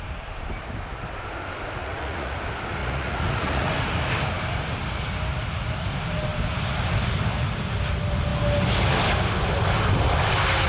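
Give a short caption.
Airbus A340-300's four CFM56 jet engines running loud during the landing rollout just after touchdown.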